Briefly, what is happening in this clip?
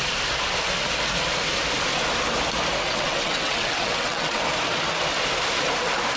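Chips deep-frying in hot oil: a steady sizzling hiss with a few scattered small crackles, over a low rumble.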